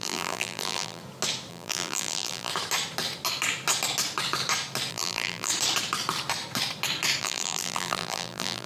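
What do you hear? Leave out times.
Tap dancing on pavement: tap shoes strike in a fast, uneven run of sharp taps.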